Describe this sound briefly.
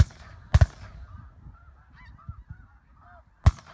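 A flock of snow geese calling, a dense, continuous chorus of honks. About a dozen sharp, loud bangs cut through it, spread irregularly through the first two-thirds, and are typical of shotgun shots at the passing geese.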